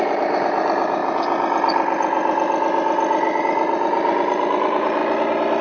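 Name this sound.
RC bus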